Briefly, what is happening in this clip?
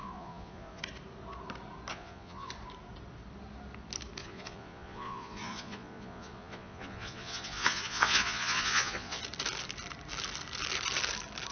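Crinkling of plastic and paper packaging being handled.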